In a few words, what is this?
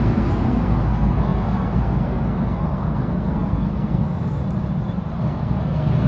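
traffic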